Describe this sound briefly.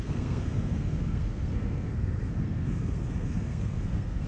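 Steady wind rumbling on the microphone over the wash of small waves breaking on the shore.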